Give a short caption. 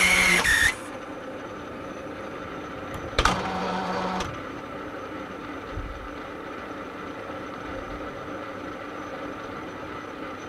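Metalworking lathe running with a steady hum while screw-cutting a thread in brass.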